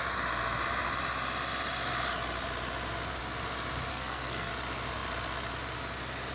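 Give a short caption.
Euro Ford 5880 tractor engine running steadily under load as it pulls a cultivator set full deep through the soil.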